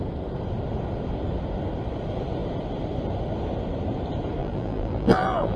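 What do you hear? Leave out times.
Steady wash of ocean surf surging against a rock shore.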